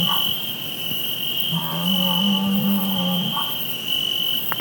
Primary School, Pokrovka, Mykolaivska oblast, Ukraina - Roaring cow at night
Roaring cow at night
Suavas Lewy
Pokrovka, Mykolaivska oblast, Ukraine, 28 August 2015